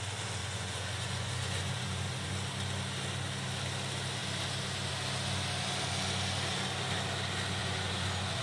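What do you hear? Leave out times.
Kubota rice combine harvesters running steadily as they cut and thresh rice: a deep engine hum under a steady hiss.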